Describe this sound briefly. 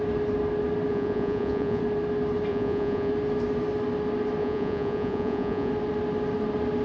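Strong wind rumbling unevenly against the microphone, under a steady droning tone.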